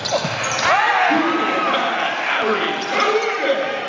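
Live basketball game in an indoor gym. Sneakers squeak on the hardwood court in short arching chirps, a basketball bounces, and crowd voices run underneath.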